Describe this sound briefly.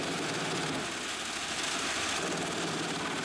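Large drum wood chipper running under load as logs are fed against its toothed drum.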